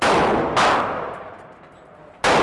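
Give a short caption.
AR-15 rifle firing single shots at an uneven pace, about a dozen in all, some close pairs. Each shot has a sharp crack and a long ringing echo off the walls of an indoor range.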